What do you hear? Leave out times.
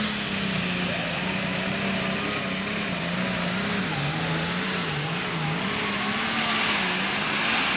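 Turbocharged diesel pulling tractor running flat out on a pull.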